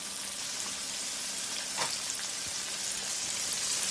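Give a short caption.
Cornmeal-breaded fish fillets frying in shallow oil in a skillet on high heat.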